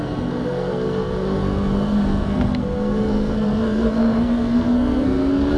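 Yamaha YZF-R3's parallel-twin engine running under the rider. Its pitch climbs slowly as the bike gathers speed, then falls suddenly near the end.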